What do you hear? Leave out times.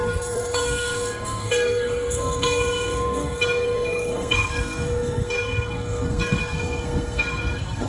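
Frisco 1630, a 2-10-0 steam locomotive, and its tender rolling slowly past, with bursts of steam hiss.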